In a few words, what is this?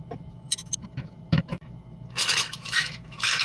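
kitchen tongs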